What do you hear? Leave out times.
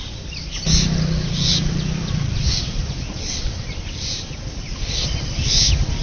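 Outdoor rural ambience with birds chirping again and again in short high calls.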